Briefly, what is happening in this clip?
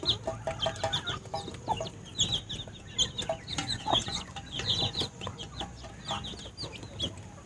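Chickens feeding from a steel bowl: low clucking and the high, rapid peeping of chicks, with occasional sharp taps of beaks pecking the bowl.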